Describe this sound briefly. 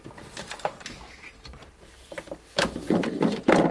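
Hard plastic parts and a power adapter being handled, slid and pressed together by hand.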